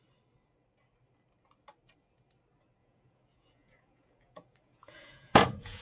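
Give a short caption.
Scissors snipping black card stock.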